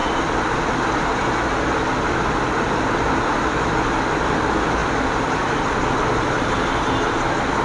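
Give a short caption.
Steady, even background noise, like a room's air conditioning or fan heard through a phone microphone, with no distinct events.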